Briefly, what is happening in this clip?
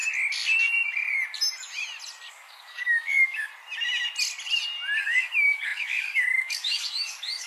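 Songbirds singing and chirping: many short rising and falling calls from several birds overlapping, with brief lulls.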